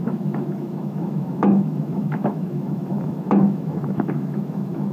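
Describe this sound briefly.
Wire spring-forming machine with radial tool slides running in a steady cycle.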